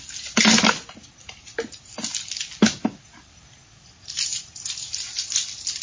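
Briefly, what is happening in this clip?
A mesh fish trap is handled and emptied into a plastic bucket.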